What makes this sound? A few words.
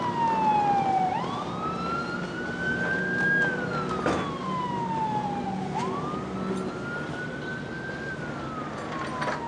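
siren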